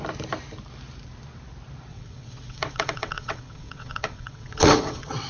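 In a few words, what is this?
clutch master cylinder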